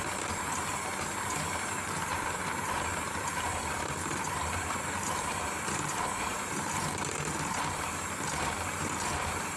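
Electric hand mixer running steadily at speed, its twin beaters whisking thin cake batter in a stainless steel bowl, with a few sharp clicks along the way.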